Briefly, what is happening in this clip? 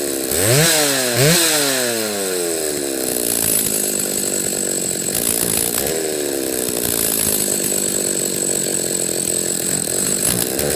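Stihl MS 310 chainsaw's two-stroke engine, fitted with a non-original replacement carburettor.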